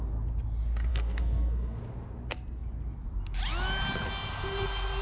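DeWalt cordless palm router switched on about three and a half seconds in: its motor spins up in a quick rising whine and settles to a steady high whine, which gets louder near the end. Before that there are a few sharp clicks of the tool being handled over a low rumble.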